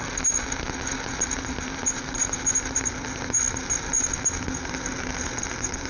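Stick-welding arc from a 3/32-inch 7018 electrode at 85 amps, crackling and hissing steadily with fast irregular pops, as a root pass is run uphill on a vertical plate.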